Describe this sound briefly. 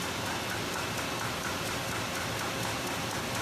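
2008 Komori LSX 529+CX sheetfed offset press running, a steady mechanical clatter with rapid, regular clicking.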